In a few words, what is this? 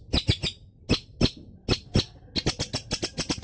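shrike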